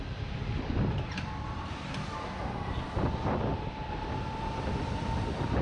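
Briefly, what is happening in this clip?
Go-kart driving at speed on an indoor track, heard from the driver's seat.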